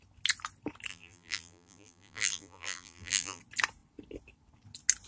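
A person chewing a bite of an old Cadbury chocolate cream-filled egg: faint, irregular mouth clicks and smacks.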